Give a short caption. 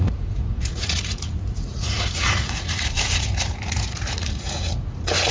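Tissue paper rustling and crinkling as it is unwrapped from around a small telescope objective lens.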